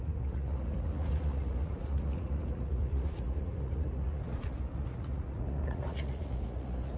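Steady low outdoor rumble, flickering in level, with a few faint clicks.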